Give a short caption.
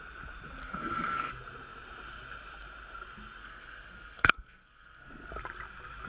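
Scuba diver breathing through a regulator underwater: a steady hiss, broken several times at uneven intervals by rumbling, gurgling bursts of exhaled bubbles.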